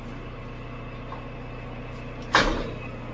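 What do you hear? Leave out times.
Farm vehicle's engine running steadily at idle-like speed.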